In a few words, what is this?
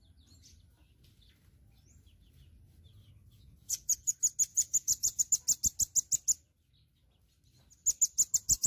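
nuthatch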